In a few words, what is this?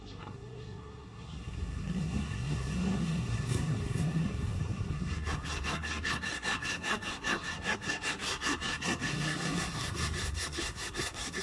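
handsaw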